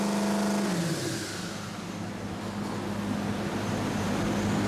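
Twin-turbocharged 6.2-litre LS V8 running on an engine dyno at high revs. About a second in its pitch drops, and it runs on steadily with a strong hiss over the engine note.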